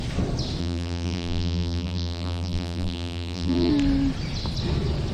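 Small birds chirping, each a quick high call falling in pitch, repeated over and over about every two-thirds of a second. Under them is a low steady hum of the large room, and a brief vocal sound comes about three and a half seconds in.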